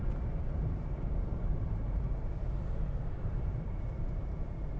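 Steady road and engine noise heard inside a car cruising at expressway speed, its tyres running on a wet road surface.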